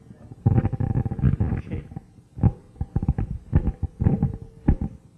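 Handling noise from a handheld microphone being moved: rubbing and bumping on the mic body, heaviest for about a second and a half near the start, then a few separate knocks later.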